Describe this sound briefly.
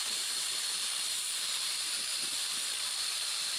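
Power wire wheel spinning against the steel of a railroad-track anvil, scouring it clean before welding.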